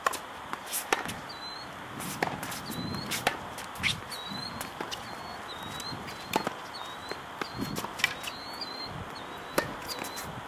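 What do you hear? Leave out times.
Tennis balls struck by rackets and bouncing on an outdoor hard court.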